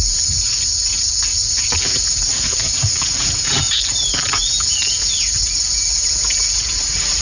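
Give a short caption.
Dense, steady, high-pitched chorus of rainforest insects.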